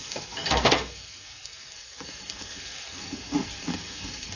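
Tapioca pizza sizzling in a non-stick frying pan on the stove burner, a steady hiss. A short clatter of dishes about a second in, and a few soft knocks near the end as a spatula goes into the pan.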